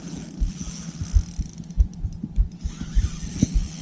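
Daiwa Ninja LT2500 spinning reel working against a strong fish, with mechanical clicking and a high hiss that swells twice. Under it run dull low thumps, about two to three a second.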